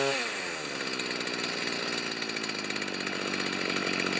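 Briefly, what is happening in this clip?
Stihl FS45 trimmer's small two-stroke engine running at a low, steady speed.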